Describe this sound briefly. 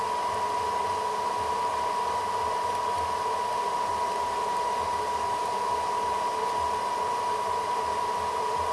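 Hair dryer blowing hot air steadily, with a constant high motor whine over the rush of air. It is warming a smartphone's glass back to soften the adhesive before the panel is pried off.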